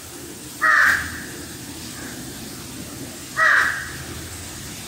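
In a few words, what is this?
crow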